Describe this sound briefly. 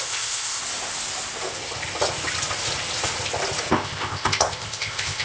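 Hot oil sizzling steadily in a wok as chicken fries, with sharp clicks of metal utensils now and then.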